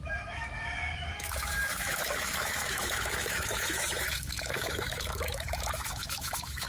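Water running from a PVC pipe tap into a metal pot: it starts about one and a half seconds in and is loudest for a few seconds, then falls to a lighter trickle with splashes near the end. A rooster crows once about half a second in.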